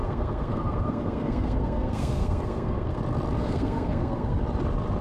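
Fishing boat's motor running steadily at trolling speed, a constant hum over a haze of noise, with a brief hiss about one and a half seconds in.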